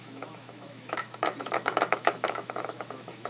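Plastic bobblehead toy rattling in a quick run of rapid, irregular clicks about a second in, as its battery-driven vibrating bed shakes the figure.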